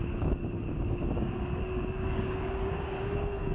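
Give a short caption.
Airbus A330's Rolls-Royce Trent 700 turbofans running at taxi power.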